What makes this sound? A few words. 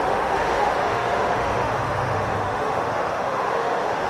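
rumble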